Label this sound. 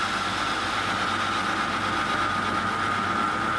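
lathe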